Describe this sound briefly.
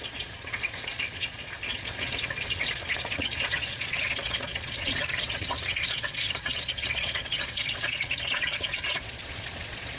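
Hot cooking oil sizzling and crackling as eggplant slices fry, a dense spatter of small pops.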